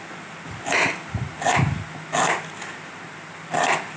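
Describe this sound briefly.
Kitchen knife slicing fresh ginger and lemongrass on a wooden chopping board.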